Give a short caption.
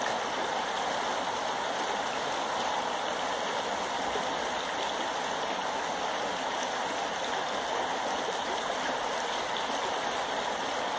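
River water running steadily, an even rushing that doesn't change.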